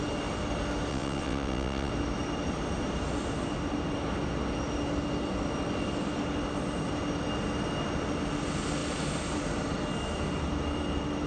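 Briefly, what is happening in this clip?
Boeing 787 jet engines running at taxi idle: a steady whine over a low hum, holding an even level throughout.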